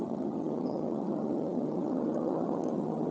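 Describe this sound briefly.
Steady rushing background noise.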